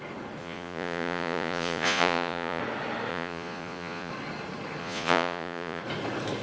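Machinery running with a steady rattling rumble, with two sharp knocks about three seconds apart.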